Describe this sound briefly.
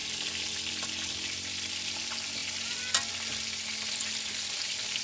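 Chicken pieces frying in hot oil in a metal pan, a steady sizzle as they are turned with metal tongs.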